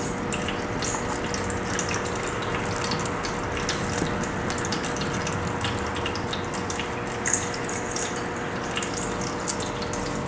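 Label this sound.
kitten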